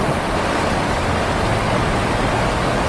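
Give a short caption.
High, fast-flowing river water rushing steadily past a half-submerged low-water bridge.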